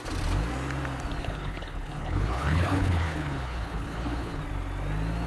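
A car engine revving up and down several times, then running steadily.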